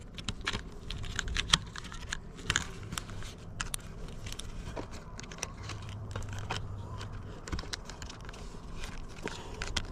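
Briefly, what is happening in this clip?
Pleated metal-foil ridge flashing crinkling and crackling as it is pressed down onto roof tiles by hand: a loose, irregular run of small clicks and rustles.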